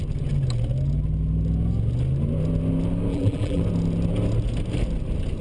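Ford Raptor pickup's engine running under way, heard from inside the cab. Its pitch dips about half a second in, then rises in steps as the truck picks up speed, over a steady low rumble.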